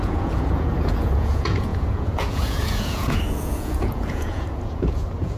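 Footsteps climbing a travel trailer's fold-out metal entry steps: a few sharp knocks, irregularly spaced, mostly in the first half. Under them runs a low steady rumble of road traffic.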